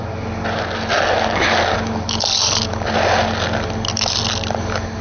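Intermittent rustling and scraping of fishing tackle being handled as a carbon pole is unshipped and a bait cup picked up, with a few light clicks.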